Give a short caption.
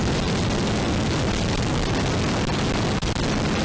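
Yamaha R3's 321 cc parallel-twin engine running at a steady highway cruise, largely buried under loud, constant wind noise on the microphone.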